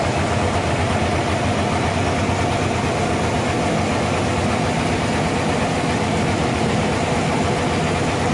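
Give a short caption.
Bandsaw sawmill machinery running steadily with no cut under way: an even engine-like hum over a low rumble.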